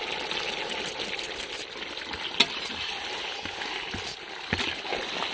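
Chicken sizzling steadily in a large kadhai as masala paste is tipped in from a plastic bowl, with a few sharp knocks in the second half as the metal spatula starts stirring.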